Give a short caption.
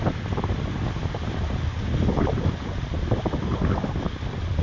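Strong wind buffeting the microphone of a sailing yacht under way in a fresh breeze, in irregular gusty rumbles, over the rush of water along the hull.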